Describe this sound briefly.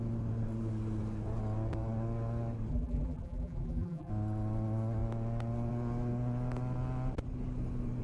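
Benelli TNT 300's parallel-twin engine with a loud exhaust, heard from the saddle while riding.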